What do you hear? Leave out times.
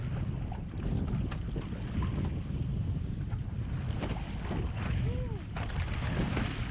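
Heavy wind buffeting on the microphone over rushing, splashing sea water along an OC1 outrigger canoe's hull in choppy water.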